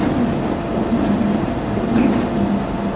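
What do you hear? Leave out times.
Front-loading washing machine tumbling a load of laundry.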